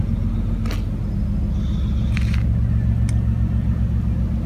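An engine idling with a steady low drone and a regular throb, with a few faint clicks over it.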